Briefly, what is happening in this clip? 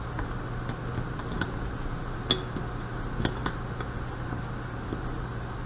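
Scattered light metallic clicks and clinks of a screwdriver working the cover screws of a Carter mechanical fuel pump, tightened in a star pattern to give even pressure on the diaphragm cover, over a steady low hum.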